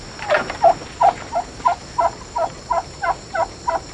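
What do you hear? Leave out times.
A chicken clucking: a few scattered clucks.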